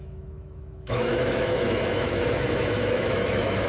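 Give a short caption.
Ceiling-mounted electric hoist motor running as it winds up its hook cable, a steady whir with a strong steady tone.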